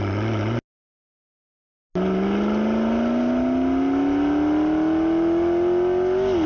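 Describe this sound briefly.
McLaren P1's twin-turbo V8 exhaust heard right at the tailpipe: a quick rev-up.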